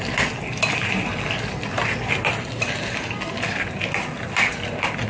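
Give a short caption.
Metal spoon stirring boondi raita, yogurt with fried chickpea-flour pearls, in a bowl.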